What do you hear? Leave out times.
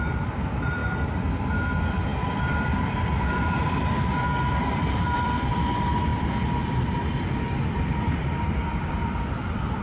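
A rail vehicle running by with a low rumble and a motor whine.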